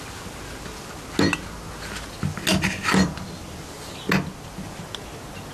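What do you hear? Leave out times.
Parts of a Wolf Sapphire electric drill being handled and fitted together, metal and hard plastic knocking and clicking.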